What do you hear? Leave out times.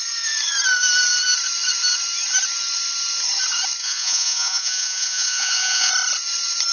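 A 6040 desktop CNC router's 1500 W water-cooled spindle milling 3 mm aluminium sheet: a steady high spindle whine with a cutting screech whose pitch wanders as the tool moves through the cut.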